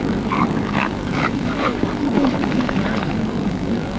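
A dog barking in a quick series, about two barks a second, fading after the first couple of seconds, over a low background murmur.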